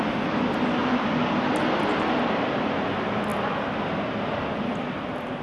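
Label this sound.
jet aircraft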